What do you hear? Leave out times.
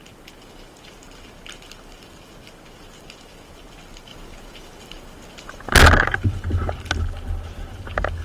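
Underwater, a faint hiss scattered with small sharp clicks.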